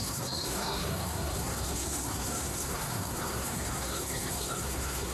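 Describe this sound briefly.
Rural summer ambience of crickets and other insects chirring steadily.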